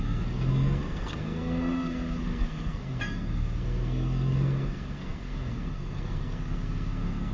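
Ford Mustang's engine pulling hard as the car accelerates, heard from inside the cabin; its pitch climbs and drops back three times.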